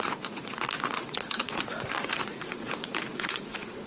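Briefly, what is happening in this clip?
Plastic soft-bait lure packaging crinkling as it is handled, a run of irregular small crackles.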